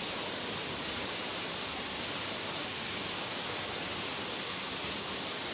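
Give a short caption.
A canning production line running, heard as a loud, steady rushing hiss with no clear rhythm.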